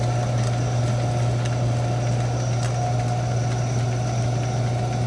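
Electric pottery wheel running at a steady speed: a constant low hum from its motor, with faint higher steady tones over it.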